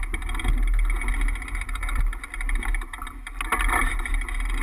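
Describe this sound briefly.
Low wind rumble on the microphone and rattling from a bicycle rolling slowly over asphalt, with many small clicks and knocks.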